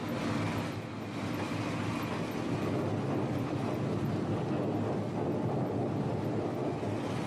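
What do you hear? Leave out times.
A ZiL-130 truck driving, its V8 petrol engine a steady low drone over road noise.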